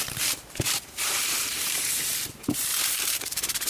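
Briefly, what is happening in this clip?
Cloth rubbing back and forth over a laser-engraved wooden board, working a dark paste into the engraving and wiping it off, in a series of uneven scraping strokes with short pauses.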